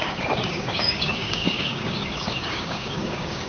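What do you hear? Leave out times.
Small birds chirping and singing in many short calls over steady outdoor background noise, with the muffled hoofbeats of a horse loping on soft arena dirt.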